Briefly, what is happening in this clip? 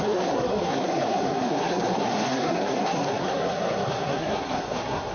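MBTA Orange Line subway train rolling past close by along the platform.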